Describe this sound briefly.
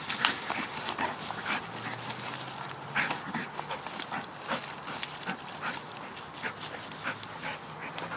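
Pet dog growling low and drawn-out over many small scratching clicks.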